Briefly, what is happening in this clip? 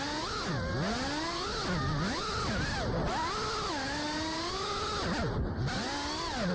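FPV racing quadcopter's brushless motors whining loudly as it flies.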